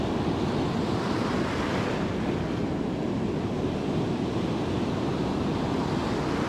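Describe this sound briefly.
Steady rush of ocean surf breaking and washing up the beach, with wind buffeting the microphone.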